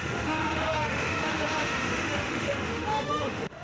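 A crowd of protesters shouting slogans together, many voices over a steady street-noise background; the sound drops abruptly near the end.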